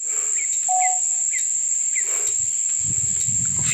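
Outdoor ambience: a steady, high-pitched insect trill, with a few short bird chirps about every half second in the first half. A low rumble comes in near the end.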